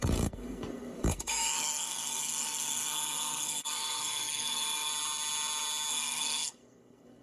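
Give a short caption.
AC TIG welder arc on an aluminium chainsaw cylinder, set to a 150 Hz AC frequency: a hiss and two loud crackles as the arc strikes.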